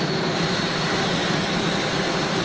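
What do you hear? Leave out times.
Air rushing past the canopy inside a Bocian glider's cockpit in gliding flight, with no engine: a steady, loud rush of wind and a thin high whistle that shifts slightly in pitch a few times.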